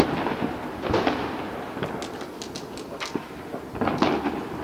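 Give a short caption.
New Year's Eve fireworks: irregular sharp bangs.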